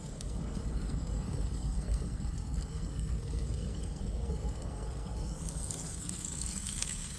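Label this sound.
frying pan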